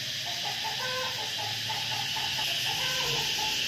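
Short, repeated calls, like a bird's or farm animal's, over a steady hiss.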